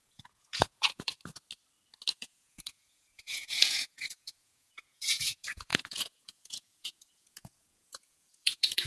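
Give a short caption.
A kitten clawing and biting at a shoe: irregular scratches, scrapes and soft knocks, with a few longer scuffling bursts.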